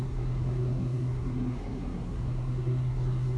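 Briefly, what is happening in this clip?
Street cat purring close to the microphone.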